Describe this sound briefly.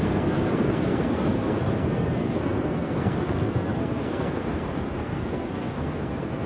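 Ocean surf breaking, with wind buffeting the microphone, slowly fading down throughout.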